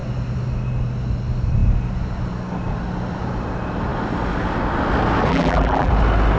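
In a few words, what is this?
motorcycle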